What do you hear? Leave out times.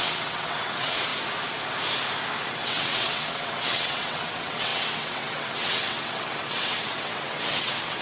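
Beer bottling line with a rotary bottle filler running.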